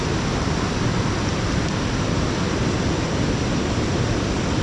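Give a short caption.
Fast mountain river rushing over rocks and rapids: a steady rush of water with no pauses.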